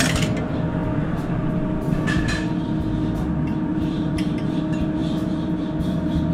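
Commercial kitchen ventilation running steadily, with a few clinks and scrapes of utensils against a pan and a plate.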